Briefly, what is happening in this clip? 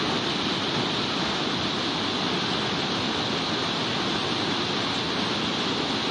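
Flood-swollen mountain creek rushing over boulders in whitewater rapids, a steady dense rush of water.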